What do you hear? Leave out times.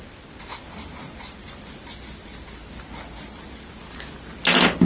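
Drawing tool scratching in short, quick strokes, with a few louder knocks.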